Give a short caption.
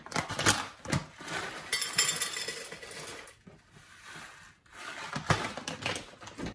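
Porcelain and metal clinks and knocks as a ceramic teapot, its lid and a metal tea infuser are handled on a kitchen countertop.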